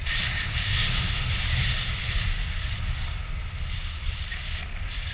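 Steady wind noise on an action camera's microphone from the airflow of a tandem paraglider in flight: a low rumble with a hiss above it.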